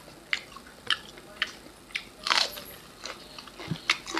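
Close-up eating sounds of people chewing rice and pork by hand: scattered short mouth clicks and smacks, with one louder, longer one about two and a half seconds in.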